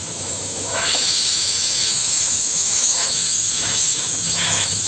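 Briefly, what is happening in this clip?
Steam cleaner gun jetting pressurised steam into a coffee machine's housing.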